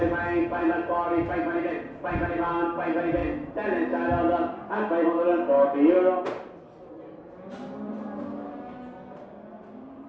Drumshanbo, Co. Leitrim, Ireland - The Sunken Hum Broadcast 75 - The Meditative Sounds of The Drumshanbo Cattle Mart - 16 March 2013
Took a stroll down to the ole' evening cattle mart in Drumshanbo. The auctioneers voice is like a meditative chant or a call to pray. I had never been to the mart before and soon noticed I was the only gal in the building (until the very end when a very well dressed nine year old mini-farmer came in with her dad).
We sat and watched this fella auctioning cattle for about an hour and he didn't stop going once. The whole time he does his chant his leg beats up and down to the rhythm of his voice. Eventually I felt like getting up and doing a little dance. But I constrained myself.
Recorded with a Zoom H4